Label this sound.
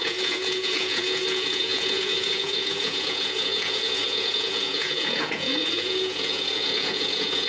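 spice grinder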